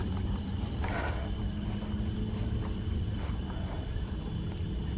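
Crickets trilling steadily in a night chorus, with a brief soft noise about a second in.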